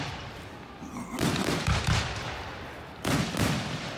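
Fireworks: aerial shells bursting overhead with sharp booms. Four come in quick succession about one and a half seconds in, and two more follow near the end.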